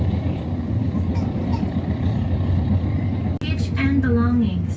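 Passenger train running, heard from inside the carriage: a steady low rumble with running noise. About three seconds in, after a brief drop-out, a recorded onboard announcement begins over it.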